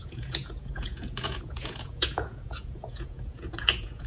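Close-up chewing of a mouthful of grilled steak, faint: irregular soft wet clicks from the mouth.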